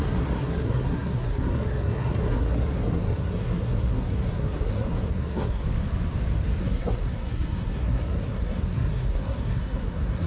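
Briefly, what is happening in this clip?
Steady low rumble of wind buffeting a phone microphone outdoors.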